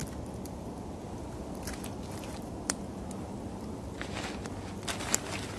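Wood campfire crackling, with a few scattered sharp pops over a steady low rush. Past the middle, a bag rustles and crunches as it is handled, and the loudest pop comes during it.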